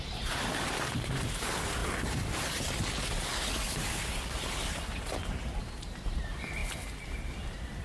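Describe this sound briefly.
Footsteps of a walker on a wet forest path after rain.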